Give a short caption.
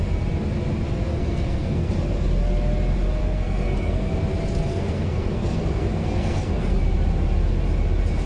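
Scania Citywide 12LF CNG city bus heard from inside while driving: the rear-mounted Scania OC09 five-cylinder gas engine and driveline give a steady low rumble.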